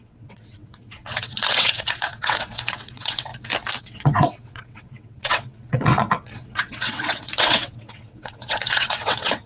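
A foil trading-card pack wrapper being torn open and crinkled by gloved hands, in irregular bursts of crackling with short pauses between.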